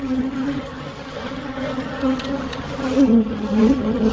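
A mass of honey bees buzzing in a steady, wavering hum, with one bee passing close by about three seconds in, its pitch dipping and rising. The bees are stirred up from their hives having just been opened and split.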